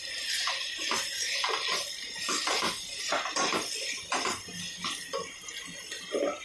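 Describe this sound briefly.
A plastic spatula stirring sliced onions and green chillies frying in a pan, with frequent irregular knocks and scrapes against the pan.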